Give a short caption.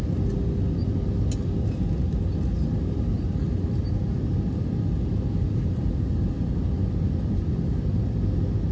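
Steady cabin noise inside an Airbus A320 in flight: a deep, constant rumble of the engines and the airflow.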